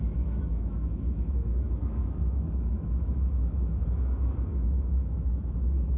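Loud, steady deep rumble with a hiss over it, like a large engine running, holding level throughout without a break.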